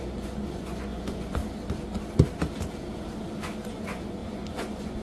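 Hands pressing and patting bread dough flat on a countertop: scattered light taps, with a louder knock a little over two seconds in, over a faint steady hum.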